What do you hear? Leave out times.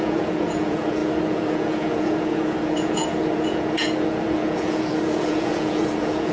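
A few sharp clinks of a metal fork against a serving platter of spaghetti.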